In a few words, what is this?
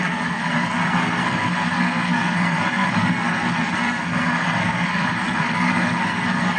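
radio static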